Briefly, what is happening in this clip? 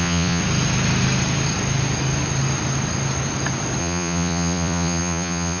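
Steady, unbroken high-pitched insect trill.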